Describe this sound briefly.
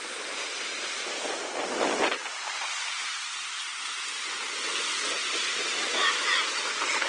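Surf of a rough, stormy sea breaking on a sandy beach.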